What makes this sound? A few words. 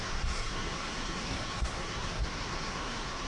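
laptop fan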